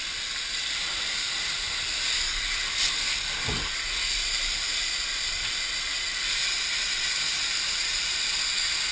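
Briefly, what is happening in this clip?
Steady hiss inside a burning building that slowly grows louder, with a few faint knocks.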